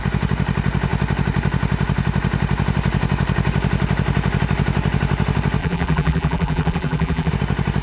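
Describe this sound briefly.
Honda CBR250RR's parallel-twin engine running under the rider, its pitch falling and rising several times as the bike slows and changes gear.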